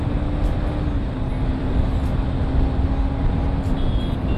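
Wind blasting the helmet-mounted microphone of a motorcycle ridden at highway speed, over a steady engine note that drops slightly about a second in. Faint high-pitched beeps come in near the end.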